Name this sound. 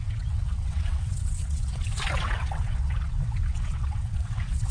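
water lapping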